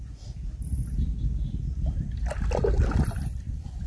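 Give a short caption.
Water trickling and sloshing.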